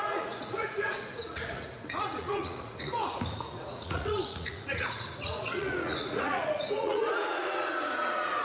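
A basketball dribbled on a hardwood gym floor, with many short, high sneaker squeaks from players cutting and stopping, and a longer run of squeals near the end. The gym's large hall gives it an echo.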